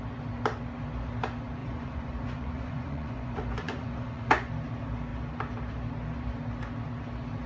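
Scattered sharp clicks and taps from hands handling and fitting a part at the underside of a Dillon XL650 casefeeder, loudest about halfway through. They sit over a steady low hum.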